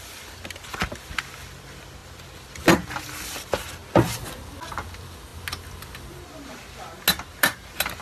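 Kangaro desktop stapler being pressed down through a stack of paper: four sharp clacks, the loudest about two and a half seconds in and two close together near the end, with softer taps between them.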